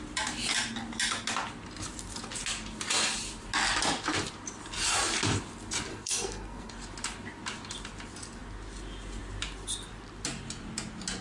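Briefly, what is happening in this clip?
Sharp plastic clicks and snaps of the HP LaserJet P1102's housing covers being unclipped and handled, irregular knocks scattered throughout.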